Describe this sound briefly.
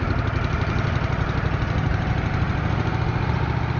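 Wood-Mizer LX150 portable bandsaw mill's engine running steadily.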